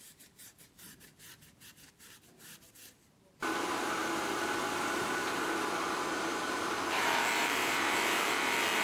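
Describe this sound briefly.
A wooden knife handle rubbed by hand with an abrasive pad: a run of about a dozen short, soft strokes.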